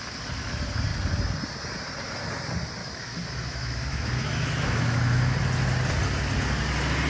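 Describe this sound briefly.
Toyota LandCruiser 70 Series four-wheel drive crawling through a muddy, waterlogged track.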